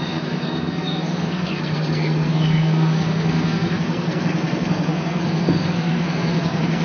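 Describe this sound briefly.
Diesel freight locomotive approaching slowly, its engine drone growing steadily louder.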